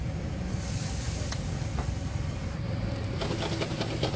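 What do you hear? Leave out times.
Clams stir-frying in chili paste in a hot wok, sizzling over a wok burner's steady low rumble.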